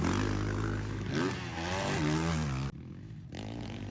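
Dirt bike engine revving up and down repeatedly on a motocross track. About three seconds in the sound drops off abruptly, leaving a fainter engine running.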